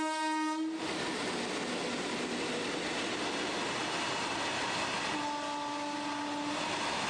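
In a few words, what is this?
freight train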